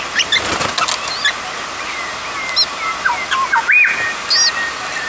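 Birds chirping and calling: scattered short chirps and thin whistled notes, with a few sharp clicks about half a second in. The loudest is an arched whistled note about three and a half seconds in.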